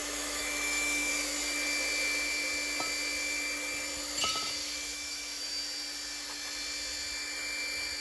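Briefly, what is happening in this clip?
BVA PU55 hydraulic pump running steadily while a hydraulic ram drives a steel push pier.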